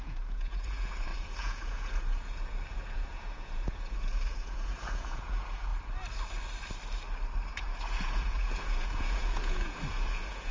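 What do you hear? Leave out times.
Surfski paddle blades splashing into the sea and water rushing along the hull, with wind buffeting the microphone as a low rumble.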